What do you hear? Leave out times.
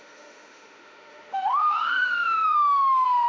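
Wailing warning siren on a railroad maintenance vehicle.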